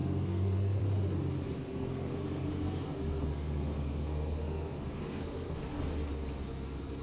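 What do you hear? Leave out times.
Diesel bus running under power: the 2005 New Flyer D40LF's Cummins ISL inline-six diesel with its Allison automatic transmission.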